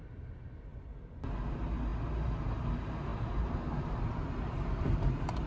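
Steady road and engine noise of a moving car: a low rumble with a hiss over it. It starts abruptly about a second in, at a cut, after a quieter low hum.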